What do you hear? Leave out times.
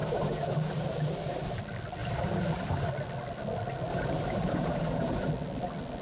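Underwater ambience heard through a diving camera's housing: a steady, engine-like low hum and hiss that swells a little now and then, over a constant high-pitched tone.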